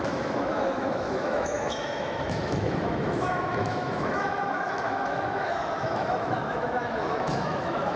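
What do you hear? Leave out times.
Futsal match in a sports hall: players' indistinct shouts and calls, with repeated sharp thuds of the ball being kicked and bouncing on the wooden floor, echoing in the hall.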